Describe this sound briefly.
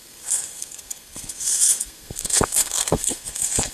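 A red fox cub rubbing and knocking against the trail camera right at its microphone.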